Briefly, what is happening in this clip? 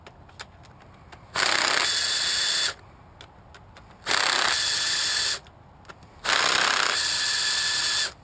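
Cordless power driver with a long bit backing out the crankcase bolts of a GY6 scooter engine.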